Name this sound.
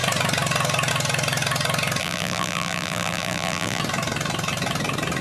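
tractor engine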